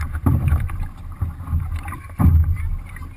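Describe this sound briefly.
Lake water slapping and splashing against the hull of a Sunfish sailboat under way, with wind buffeting the microphone as an uneven low rumble.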